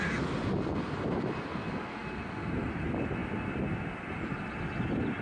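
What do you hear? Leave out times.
Distant jet engine noise from a twin-engine regional airliner on its takeoff roll.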